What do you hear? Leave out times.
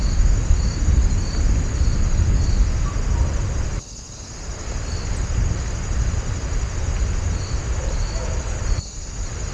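Outdoor background noise picked up by a trail camera's built-in microphone.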